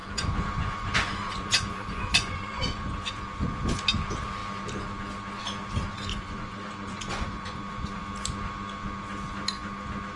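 Metal spoons and forks tapping and scraping on ceramic plates and bowls, a scatter of light clicks, over a steady hum.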